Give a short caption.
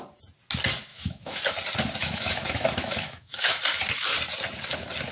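Wire whisk beating banana cake batter in a plastic mixing bowl.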